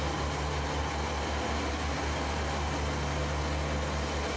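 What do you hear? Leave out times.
NI Railways 3000 Class diesel multiple unit pulling away from the platform.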